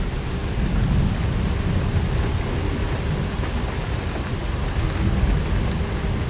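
Steady rain falling during a thunderstorm, with a low, uneven rumble of thunder underneath that swells a few times.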